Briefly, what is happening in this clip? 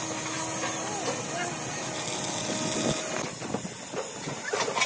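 Stick (arc) welding on steel sheet.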